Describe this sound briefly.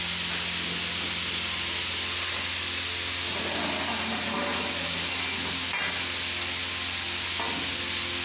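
Steady hum and hiss with a few scattered metal knocks and clinks from hands working on a manual paper cutting machine being assembled.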